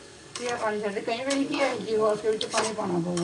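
Spatula stirring a thin mixture in a steel saucepan, clicking against the pot several times. A person's voice talks over it and is the loudest sound.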